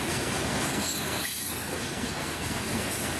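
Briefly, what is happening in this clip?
Covered hopper cars of a freight train rolling past, steel wheels running on the rails with some high-pitched wheel squeal.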